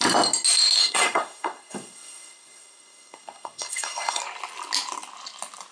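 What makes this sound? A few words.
glass bottle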